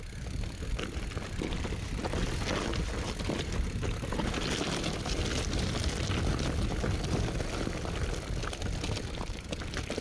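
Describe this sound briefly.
Mountain bike riding down a rocky, loose-gravel singletrack: tyres crunching over stones and the bike rattling with frequent clicks and knocks, over a steady rumble of wind on the microphone.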